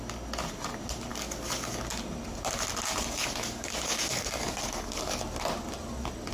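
Small plastic bags crinkling and rustling faintly as items are packed back into them, with scattered light clicks and taps.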